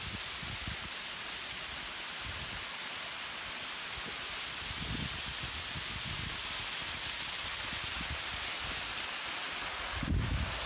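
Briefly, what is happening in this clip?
Steady hiss of a waterfall, thin streams of water pouring and splashing down a rock face.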